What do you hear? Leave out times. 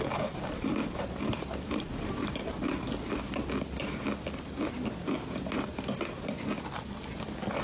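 Close-miked biting and chewing of a chunk of Ural Black clay, a dry, layered grey-black clay: a dense run of sharp crunches and crackles as flakes break between the teeth.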